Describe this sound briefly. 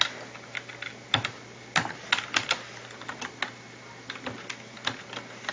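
Computer keyboard keys being typed in uneven single clicks, a password being entered at a PC's power-on password prompt.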